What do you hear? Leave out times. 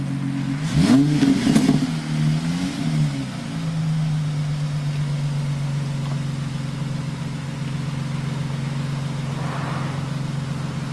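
2004 Dodge Intrepid's 3.5 L High Output V6 through a Magnaflow transverse muffler and dual stainless tailpipes.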